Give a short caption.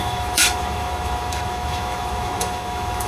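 Flush cutters snipping through the thin sheet metal of a jar lid to free its threaded ring.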